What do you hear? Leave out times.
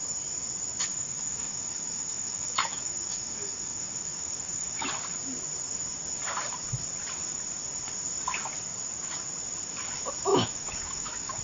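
Steady high-pitched chorus of insects, crickets or the like, in tropical forest.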